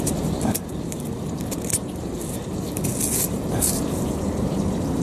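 Muddy fingers rubbing and scraping wet grit off a clay tobacco pipe bowl, a run of small irregular gritty clicks and scratches, over a steady low rumble.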